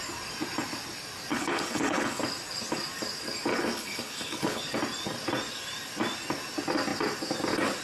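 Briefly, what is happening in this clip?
Leatherman Juice multitool's corkscrew being twisted into a wine bottle's cork, giving irregular small metal clicks and knocks as the tool is turned and shifted against the glass neck.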